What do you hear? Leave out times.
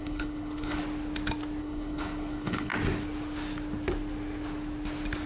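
Light metallic clicks and taps as the nut is run onto the stub axle of a tractor front wheel hub by hand and the hub is handled.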